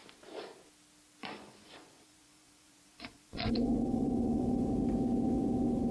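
Knocks and rustles of an electric guitar being handled and strapped on, then about three and a half seconds in a note is struck and rings out through the amplifier, held steady without fading.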